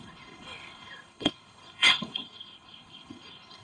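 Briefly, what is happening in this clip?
Serving-up sounds at a ceramic platter.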